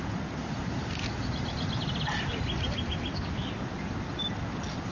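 Steady low rumble of wind on the microphone, with a small bird singing a quick trill of high notes about a second in, then a couple of single chirps.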